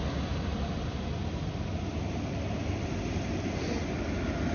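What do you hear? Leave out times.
A bus drives past: its engine and road noise swell.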